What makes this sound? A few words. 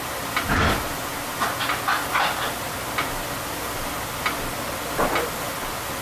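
saucepan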